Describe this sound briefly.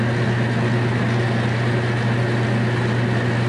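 Summit metal lathe running steadily, a low motor hum under a grinding mechanical whir, as it turns down a steel shaft.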